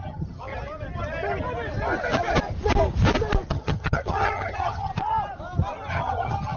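Rugby players shouting to each other across the pitch, voices rising and falling throughout. Between about two and five seconds in comes a run of sharp thuds and knocks as a tackle goes in.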